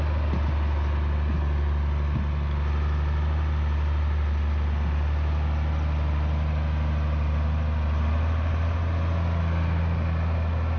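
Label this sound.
truck engine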